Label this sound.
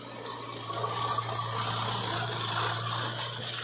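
diesel engine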